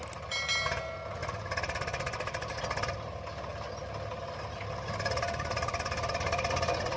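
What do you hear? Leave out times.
Swaraj 744 tractor's three-cylinder diesel engine running under load while it pulls a fully loaded soil trolley, its note rising and dropping a few times as it works.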